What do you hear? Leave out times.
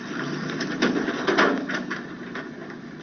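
Television soundtrack heard through the TV's speaker.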